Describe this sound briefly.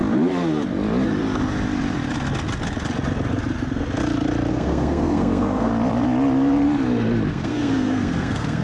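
KTM 350 SX-F single-cylinder four-stroke motocross engine under riding load, its revs repeatedly climbing and dropping as the rider works the throttle and gears.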